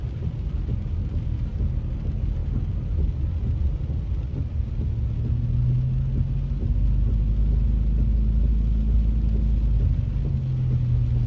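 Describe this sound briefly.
Car driving on wet pavement, heard from inside the cabin: a steady engine and road hum whose pitch shifts several times as the speed changes, over a faint hiss of tyres on the wet road.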